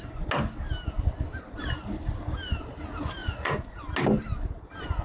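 Caulking mallet striking a caulking iron, driving oakum into the seams of a wooden deck: five sharp knocks at uneven intervals, two near the start, two a little past the middle and one near the end.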